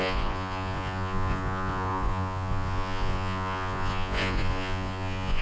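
Wind rumbling on the microphone across open lake ice, with a few sharp knocks.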